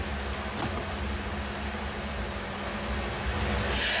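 Steady low hum and hiss of background noise, with one short click just under a second in.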